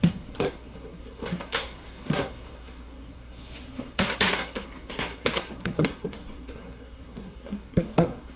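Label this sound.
card box tin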